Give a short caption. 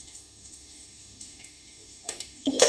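A steel ladle clinking and scraping against an aluminium kadai as cooking oil is poured in and moved around the pan.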